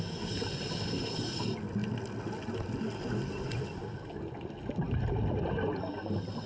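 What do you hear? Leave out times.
Scuba diver breathing through a regulator underwater.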